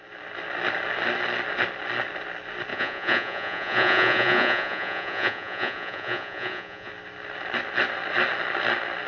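Antique Philco 38-62 tube radio giving out static: a hiss with crackles over a steady low hum, and no station coming through. It fades in at the start. This hiss and buzz with no reception is the radio's fault, put down to failed filter capacitors.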